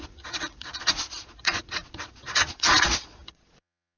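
Fountain pen nib scratching faintly across paper as it writes cursive script: a run of short, uneven scratchy strokes, with a brief pause about three and a half seconds in before the writing resumes.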